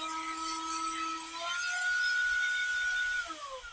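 Cordless handheld electric air duster's high-speed motor and fan running with a steady whine, stepping up to a higher pitch a little under two seconds in as the trigger is tapped to the next speed, then winding down near the end as it is switched off.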